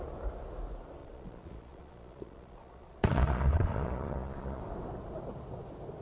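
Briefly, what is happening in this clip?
Aerial firework shells going off one at a time.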